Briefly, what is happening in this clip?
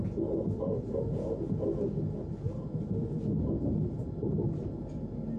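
ES1 "Lastochka" (Siemens Desiro RUS) electric multiple unit running along the line: a steady rumble of wheels on rails, heard from inside the passenger car.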